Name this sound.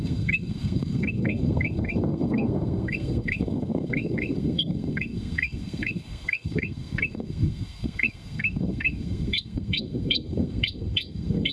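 bulbul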